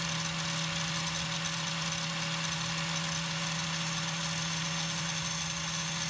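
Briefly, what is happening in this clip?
Angle grinder running steadily while a 2.4 mm tungsten TIG electrode, turned slowly in a cordless drill, is ground to a point against its disc.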